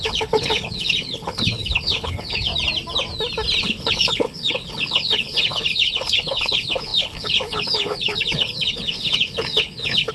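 Chickens peeping: a steady stream of short, high, falling chirps, about five a second. Under them come faint clicks of a gamecock pecking feed pellets from a plastic bowl.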